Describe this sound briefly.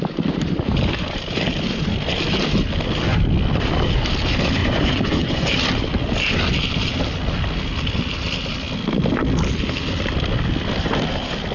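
Mountain bike riding down a forest dirt singletrack: tyres rolling over dirt and roots, with scattered knocks and rattles from the bike over bumps. Wind buffets the camera microphone throughout.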